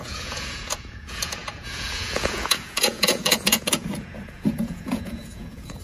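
Battery cables and terminal hardware being handled and fitted by hand: scattered clicks, then a quick run of sharp clicks and rattles about two and a half to four seconds in, with lighter rustling around them.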